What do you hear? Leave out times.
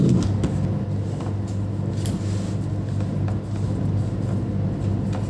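HP EliteBook 8440p laptop being handled.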